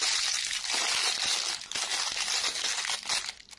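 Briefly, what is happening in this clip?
Clear plastic wrapping crinkling and tearing as hands open it.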